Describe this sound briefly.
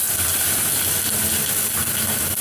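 Washed raw chicken sizzling in hot oil with fried onions.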